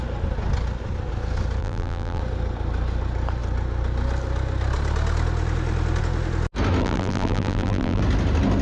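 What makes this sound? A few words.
tractor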